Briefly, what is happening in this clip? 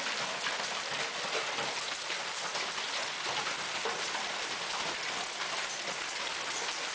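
Hailstorm: hailstones falling steadily onto pavement, parked cars and leaf litter, a dense unbroken clatter of countless small impacts.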